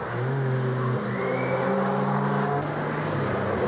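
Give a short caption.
Several racing cars' engines at full throttle, approaching and passing close together.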